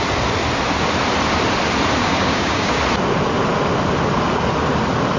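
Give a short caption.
Steady rushing of a mountain stream.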